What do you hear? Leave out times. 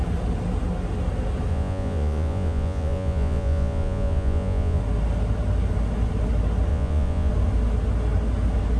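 Bombardier Innovia APM 100 automated people mover running, heard from inside the car.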